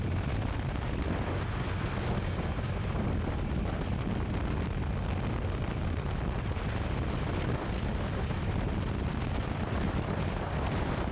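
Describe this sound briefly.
Motorcycle riding at steady speed: wind rushing over the microphone mixed with the bike's engine and road rumble, an even steady noise.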